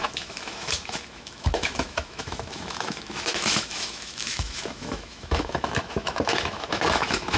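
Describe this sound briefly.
Plastic shrink wrap being torn and crinkled off a sealed trading-card mega box, with scattered cardboard taps and clicks.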